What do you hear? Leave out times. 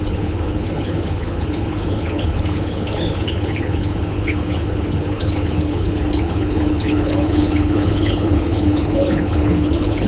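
Aquarium water dripping and trickling in small scattered drops over a steady low pump hum.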